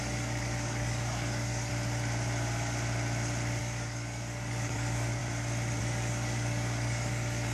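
Finn BB302 bark blower running steadily under load while blowing mulch through its hose, a constant engine-and-blower drone that dips slightly about three and a half seconds in.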